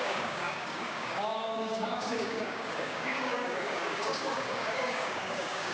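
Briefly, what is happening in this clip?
Race announcer's voice over a PA in an echoing hall, with electric 2WD modified RC buggies running on a carpet track beneath it.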